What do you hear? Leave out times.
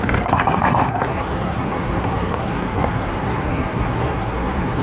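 Outdoor ambience.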